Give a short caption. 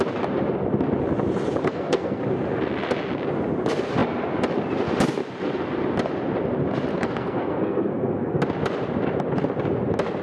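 Many fireworks going off at once: a continuous wash of overlapping bangs and crackling from rockets and firecrackers, with many sharper single bangs standing out from it.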